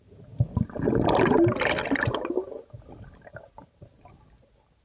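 Underwater bubbling and gurgling picked up by the camera as the diver rises toward the surface: a dense, crackly burst about half a second in that lasts about two seconds, then only faint scattered crackles.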